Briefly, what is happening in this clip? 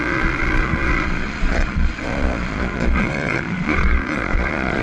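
Onboard sound of a 450cc single-cylinder four-stroke race quad's engine revving hard, its pitch climbing and dropping over and over as it accelerates, shifts and backs off, with scattered knocks as the machine hits bumps on the dirt track.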